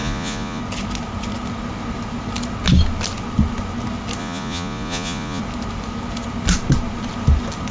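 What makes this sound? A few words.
clicks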